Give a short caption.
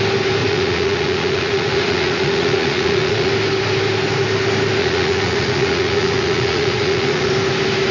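Steady cabin drone of a small twin-engine propeller airplane in cruise, heard from inside the cabin: engine and propeller noise with one strong, unchanging hum.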